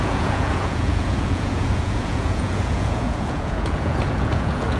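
City street traffic: a steady low rumble of passing cars and buses with road noise.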